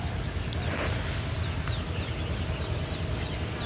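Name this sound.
bird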